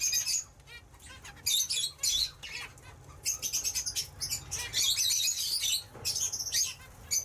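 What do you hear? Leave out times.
Zebra finches calling in dense, high, raspy chatter and fluttering their wings, in bursts with short lulls.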